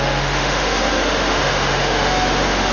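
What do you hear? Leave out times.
Miller Big Blue 400D diesel engine-driven welder running steadily.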